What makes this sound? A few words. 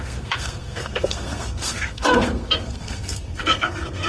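hand tools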